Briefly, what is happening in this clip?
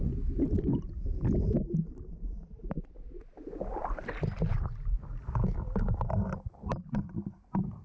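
Underwater sound from a camera submerged in the sea: a low, dull rumbling and gurgling of water moving around the housing.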